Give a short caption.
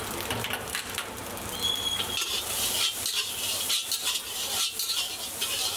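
Fried rice sizzling in a hot wok while a steel ladle stirs, tosses and scrapes it, with quick irregular clinks and scrapes of metal on the wok.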